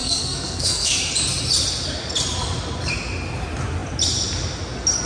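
Basketball game across a large gym: sneakers squeak in short, sharp bursts again and again on the hardwood court, over a steady low hum of the hall.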